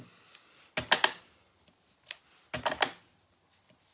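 Clear acrylic stamp block being tapped and pressed down while stamping a ground image over and over onto a card: short clusters of light clacks about a second in and again near three seconds, with a faint tap between.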